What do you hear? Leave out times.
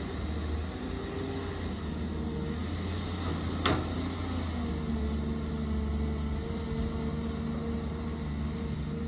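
Caterpillar 320C excavator's diesel engine running steadily as it digs and loads. Its tones step up and down in pitch as the machine works.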